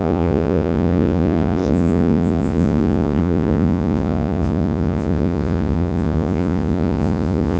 Soukenné Náměstí, Liberec /Soukenné square, Liberec (Reichenberg) - street traffic
Steet trafic on Soukenné square, recorded at lunch on a bench with Tascam DR-05X
Liberecký kraj, Severovýchod, Česká republika, 8 June 2020, ~14:00